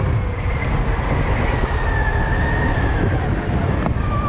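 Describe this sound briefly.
Electric go-kart's motor whining, its pitch climbing as the kart accelerates and sliding down as it slows for the corners, over a steady low rumble.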